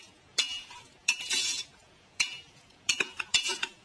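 Metal spoon stirring masala-coated chicken pieces in a pressure cooker pot, clinking and scraping against the metal sides and bottom in a series of irregular strokes.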